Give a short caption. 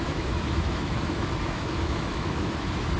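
Steady hiss of light rain falling on the surface of a pond and the surrounding bushes, over an uneven low rumble.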